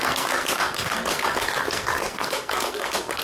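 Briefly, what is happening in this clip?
Audience applauding right after the band's final note stops.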